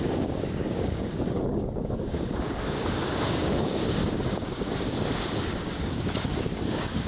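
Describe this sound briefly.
Wind buffeting the microphone over the steady rush of water along a moving boat's hull.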